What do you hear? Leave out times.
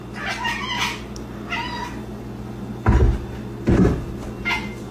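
A cat meowing a few short times.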